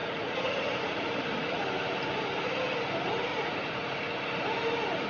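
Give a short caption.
Steady mechanical hum of workshop background noise, with a faint wavering voice over it.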